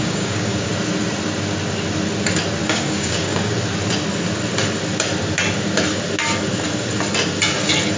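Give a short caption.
Curry masala sizzling as it fries in a metal pan.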